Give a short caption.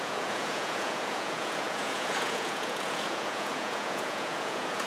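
Steady rushing background noise of the hall, even and unbroken, with no distinct events.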